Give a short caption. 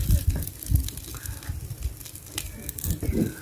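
Wind gusting on the microphone in low rumbles.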